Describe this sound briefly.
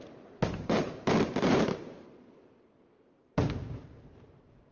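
Maltese festa aerial firework shells bursting: a long run of loud bangs, some single and some in quick clusters of three or four. Each bang rings away in a rolling echo before the next volley.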